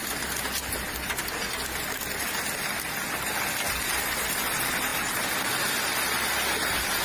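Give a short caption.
Storm noise.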